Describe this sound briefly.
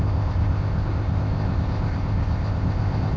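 Caterpillar 3126 six-cylinder turbo diesel of a GMC C7500 truck running steadily, driving the PTO hydraulic pump while the Hiab knuckle-boom crane is folded.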